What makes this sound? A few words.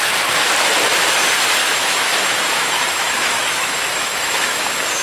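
sea waves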